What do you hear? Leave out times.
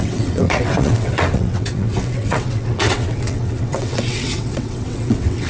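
Cardboard produce boxes being shifted and handled, giving a run of sharp irregular knocks and bumps over a steady low hum.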